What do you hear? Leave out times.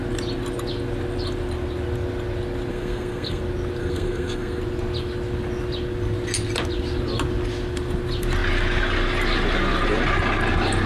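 Light metallic clicks of clutch springs and bolts being handled and seated on a motorcycle clutch pressure plate, over a steady low mechanical hum.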